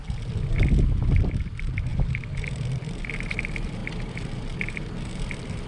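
Wind buffeting the microphone of a camera on a moving bicycle, over tyres rolling on a pebbly paved path. Short high chirps come and go.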